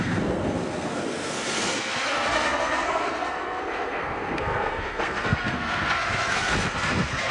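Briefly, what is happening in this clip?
Radio-controlled model airplane's engine running at speed through three fly-bys, the sound swelling and sweeping in pitch as it passes and fading between passes.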